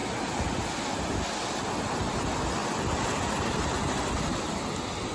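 Ocean surf breaking and washing up the beach, with wind buffeting the microphone; the wash swells a little about two and a half to three and a half seconds in.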